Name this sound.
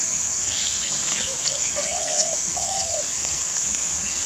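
goose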